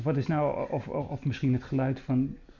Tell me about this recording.
Joost over de geluiden van de Stevenshof, talking about the sounds of the Stevenshof